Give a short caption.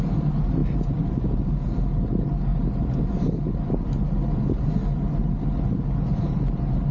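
Steady wind and road rumble from riding a bicycle, with the air rushing over the camera microphone.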